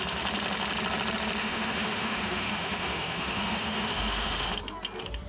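Longarm quilting machine stitching steadily at speed along a ruler template, then stopping about four and a half seconds in.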